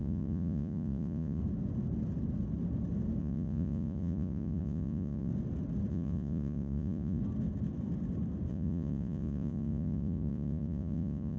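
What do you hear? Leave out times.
Boeing 737-800's CFM56-7B turbofan engines at takeoff thrust, heard inside the cabin over the wing during the takeoff roll. A loud, steady low rumble swells up as the roll begins, with a faint high whine held over it.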